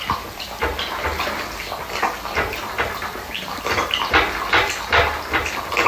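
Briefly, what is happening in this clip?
A Tamaskan dog lapping water from a tall drinking glass.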